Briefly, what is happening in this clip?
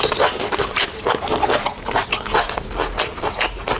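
Close-miked eating of roasted beef bone marrow: wet chewing and mouth clicks, with a small metal spoon scraping and clicking against the inside of the bone.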